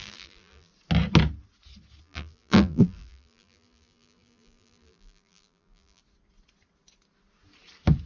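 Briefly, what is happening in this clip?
A screwdriver working the main jet out of a small carburettor: a click, a short scraping.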